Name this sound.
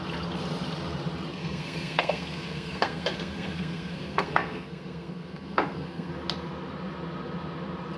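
wok stir-frying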